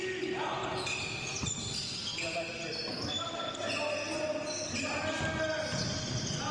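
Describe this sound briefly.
A basketball bouncing on a hardwood gym floor amid players' voices calling out, echoing in a large hall.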